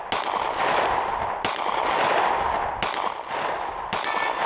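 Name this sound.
pistol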